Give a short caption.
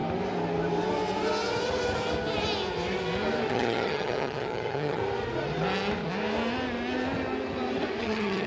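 Several kart cross buggies' motorcycle engines racing on a dirt track, revving hard with pitch rising and falling through gear changes as they pass.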